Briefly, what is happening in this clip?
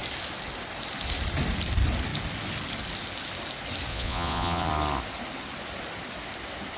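Water from a plastic watering can's rose spraying onto loose soil in a steady hiss.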